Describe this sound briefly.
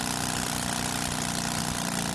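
Valach 120 B2-4T twin-cylinder four-stroke model aircraft engine running at a steady idle, with its propeller turning.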